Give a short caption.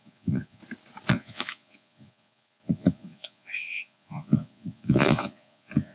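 Scattered keystrokes and clicks from a computer keyboard and mouse.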